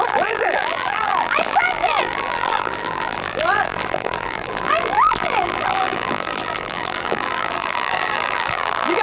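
Several voices calling out and chattering over one another, with no clear words; some calls swoop sharply upward.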